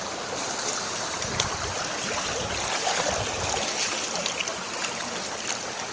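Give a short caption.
Shallow rocky creek running over stones and gravel: a steady rush of water.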